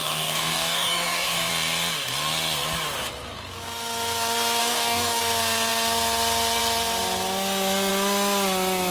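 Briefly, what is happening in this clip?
Petrol chainsaw running at high revs, cutting through the trunk of a fallen tree; its engine note dips and climbs back several times.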